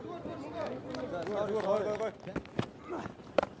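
Mostly a man's voice talking under the match broadcast, then a sharp crack about three and a half seconds in: a cricket bat striking the ball.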